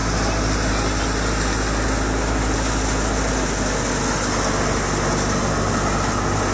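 Drum-type threshing machine running steadily under load with a constant low hum and dense mechanical noise, as dry crop plants are fed into it.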